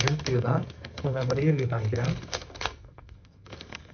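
A man talking while clear plastic banknote sleeves crackle and click sharply as they are handled and flipped, densest in the first two and a half seconds, with a few more clicks near the end.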